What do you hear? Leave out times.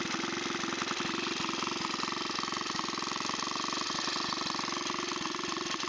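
Freshly rebuilt Huasheng 49cc four-stroke bicycle engine running steadily at a constant speed, exhausting through a short bent chrome pipe; it runs smoothly after its rebuild.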